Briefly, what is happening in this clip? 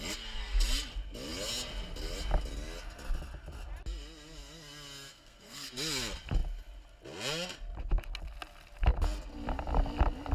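Two-stroke 300 cc enduro motorcycle engines revving up and down in repeated rising and falling glides on a hill climb, over a heavy low rumble.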